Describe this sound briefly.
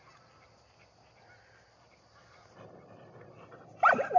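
A dog working close to the microphone.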